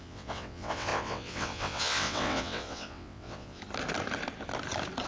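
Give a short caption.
Hard cardboard packaging being handled on a table: rustling and crinkling with scattered sharp clicks and taps.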